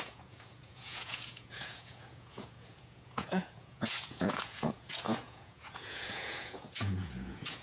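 Footsteps and camera-handling knocks, a few sharp clicks in the middle and near the end, over a steady high-pitched drone of insects.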